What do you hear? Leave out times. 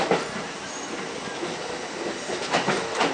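R42 subway train passing at speed through an underground station.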